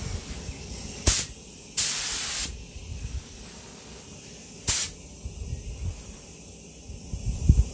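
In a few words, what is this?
spray gun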